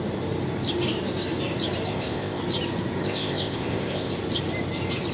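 Small birds chirping: short, high, falling chirps about every half second, over a low steady background noise.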